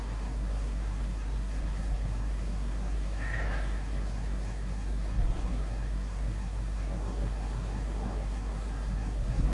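Steady low electrical mains hum on the recording, with a few faint brief noises and soft thumps about five and nine seconds in.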